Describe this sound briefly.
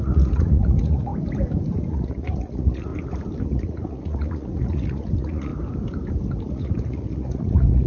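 Strong wind buffeting the microphone as a constant uneven low rumble, with small waves lapping and trickling against the side of the boat.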